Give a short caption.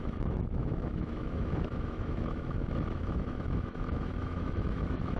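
Motorcycle running at highway speed, its engine buried under heavy wind rushing over the microphone. A thin steady whine comes and goes above the noise.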